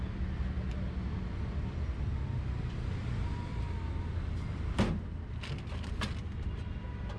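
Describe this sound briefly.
Steady low rumble of street traffic with faint background voices, and a few sharp clicks and knocks.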